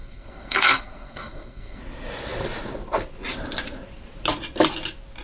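Small metal clinks: a single sharp clink about half a second in, then a ring of metal keys jingling and clinking several times between about three and a half and four and a half seconds in as it is laid on an aluminium pin tray.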